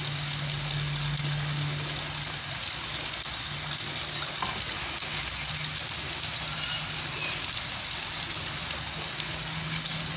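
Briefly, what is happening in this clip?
Chopped red chillies, tomato and bay leaves frying in oil in an aluminium pan on a portable gas stove.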